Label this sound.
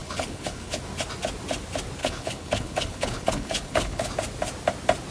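paintbrush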